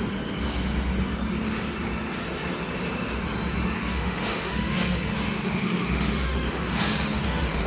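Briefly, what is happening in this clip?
Crickets trilling: one steady, high, unbroken trill with a low rumble underneath.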